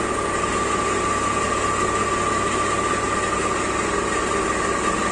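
Steady background hiss with a thin, steady whine running through it: room tone with no distinct event.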